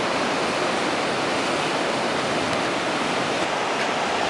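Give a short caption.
Sea surf breaking and washing over the rocks below the cliffs.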